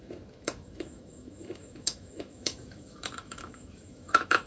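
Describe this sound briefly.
White slate pencils being bitten and chewed.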